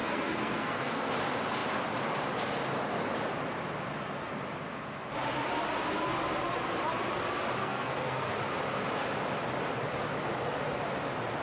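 Paris Métro train rumbling loudly along the station platform, with a faint electric motor whine. The sound cuts off abruptly about five seconds in, and a train is heard again with its whine slowly rising as it gathers speed.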